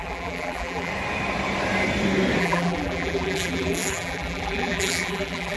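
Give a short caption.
Electric multiple-unit passenger train running through a station at speed.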